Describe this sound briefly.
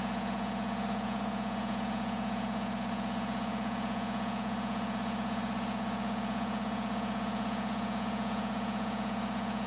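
Kubota V2203 four-cylinder diesel engine idling steadily.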